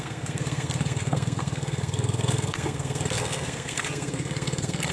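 Small single-engine outrigger banca's motor running with a rapid, even putter, with a few faint clicks over it.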